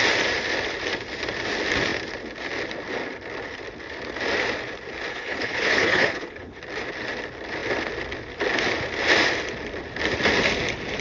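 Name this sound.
wind and rain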